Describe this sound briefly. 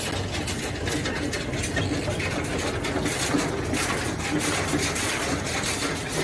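Heavy site machinery running: a diesel engine with a mobile belt conveyor, and soil clattering as it is dumped and falls into hoppers.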